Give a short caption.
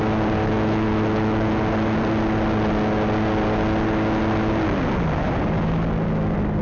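1994 Sea-Doo personal watercraft's two-stroke engine, running on bare carburettors with no flame arrestor or air box, loud and close. The revs rise and fall repeatedly with the throttle.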